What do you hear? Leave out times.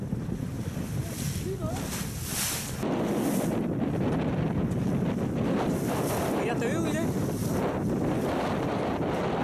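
Wind buffeting the microphone over a choppy sea, with waves washing.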